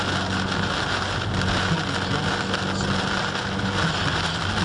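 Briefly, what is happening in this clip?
A car driving on a wet highway in a heavy rainstorm, heard from inside the cabin: rain hitting the car and a steady wash of tyre and road noise over a low engine hum that drifts slowly in pitch.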